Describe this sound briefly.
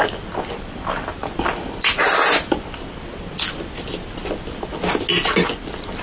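Close-up eating sounds: chewing mouthfuls of spicy ramen noodles, with several longer noisy bursts and a few sharp clinks of a metal fork against the plate.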